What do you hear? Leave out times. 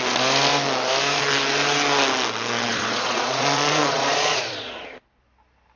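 Corded electric string trimmer's universal series-wound motor whining as it cuts grass, its pitch dipping and recovering under the load of the grass.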